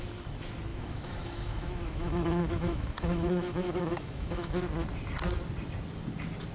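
A flying insect buzzing close past the microphone for about two seconds, its drone wavering and breaking up as it passes.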